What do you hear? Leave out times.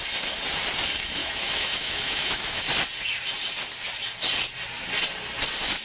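Oxy-fuel cutting torch hissing steadily as its flame cuts through a steel floor plate, with irregular crackles and pops all through.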